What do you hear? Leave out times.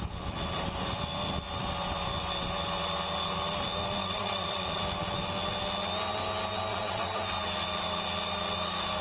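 Steady whine of a multirotor drone's electric motors and propellers, its pitch wavering slightly as it flies.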